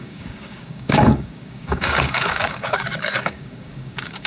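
Plastic packaging crinkling and tearing as a small collectible pin in its wrapper is handled and opened, in bursts from about two seconds in and again near the end. A brief low vocal sound comes about a second in.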